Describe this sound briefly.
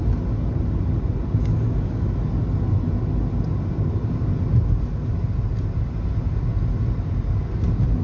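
Steady low rumble of a car's tyres and engine heard from inside the cabin while driving along a paved road.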